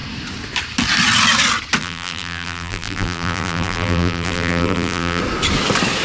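Skateboard on concrete: sharp clacks of the board about half a second in, a loud scrape lasting about a second, then the wheels rolling over the concrete with a low rumble, and more clacks near the end.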